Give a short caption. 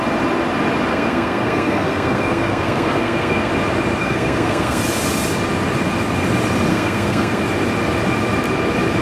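Fertagus series 3500 double-deck electric multiple unit moving along the platform: a steady rumble of running gear with a steady electric whine.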